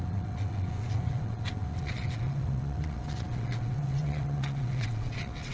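Crochet hook and yarn being worked stitch by stitch: faint, irregular soft scratches and rustles over a steady low hum.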